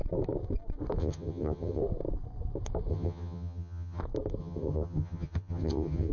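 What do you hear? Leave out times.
Muffled underwater noise picked up by a submerged camera: a low rumble with many scattered clicks and knocks.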